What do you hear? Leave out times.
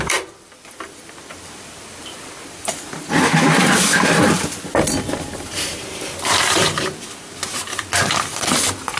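Handling noises on a Wiatka 14 washing machine: irregular clicks and knocks.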